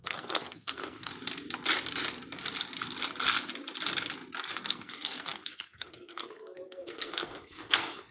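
Crinkling and rustling of something being handled, going on in irregular spells with short breaks, loudest just before the end.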